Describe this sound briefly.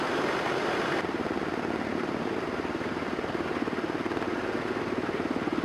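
Several UH-60 Black Hawk helicopters running close by as they come in to land, a steady din of rotor beat and turbine noise.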